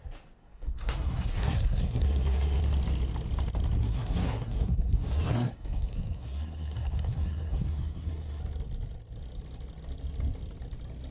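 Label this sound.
car engine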